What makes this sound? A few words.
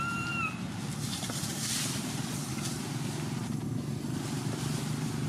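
monkey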